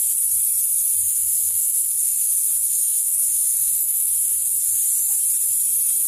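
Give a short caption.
Steady high-pitched hiss of steam from a half-horsepower Sipp steam engine, with a faint low pulsing underneath.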